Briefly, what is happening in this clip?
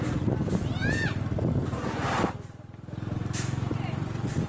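A small vehicle engine running steadily at low speed.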